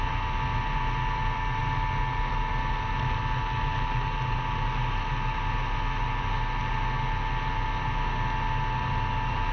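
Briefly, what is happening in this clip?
Gyroplane engine and propeller running steadily, heard from on board with wind noise on the microphone.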